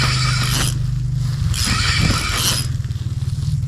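Spinning reel on an ice fishing rod working against a hooked fish, in two zipper-like buzzing bursts about a second long each, a second apart.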